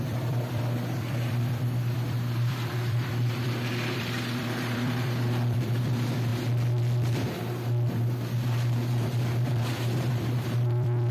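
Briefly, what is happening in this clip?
High-voltage electrical arc at a substation, burning continuously with a loud, steady low buzz and a rough crackle over it. This is a sustained electrical fault.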